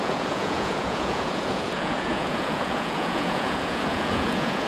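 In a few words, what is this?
river rapids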